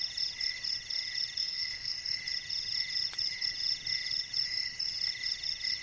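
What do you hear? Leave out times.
A chorus of night insects, chiefly crickets, chirring in several steady layered tones, some of them pulsing evenly.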